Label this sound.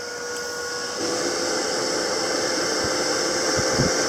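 handheld fan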